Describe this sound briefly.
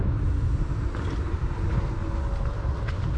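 Kaabo Wolf King GT electric scooter riding along a paved path: a loud, steady rush of wind and tyre noise, with the motor's thin whine bending up and down in pitch as the speed changes. A few sharp knocks come from bumps and cracks in the pavement.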